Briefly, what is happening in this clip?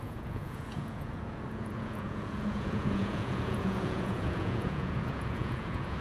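Street traffic heard from a bicycle in city traffic.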